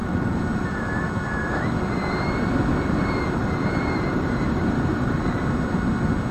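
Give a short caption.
Electric motor and propeller of a Bixler foam RC plane whining in flight, heard from on board, its pitch drifting up and down a little, over a steady rush of air noise.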